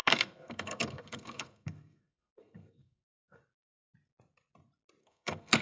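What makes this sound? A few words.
ice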